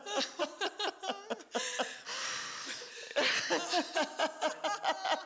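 A woman laughing heartily, a quick, even run of ha-ha pulses about five a second. About one and a half seconds in it breaks for a long breathy in-breath, then the laughter picks up again.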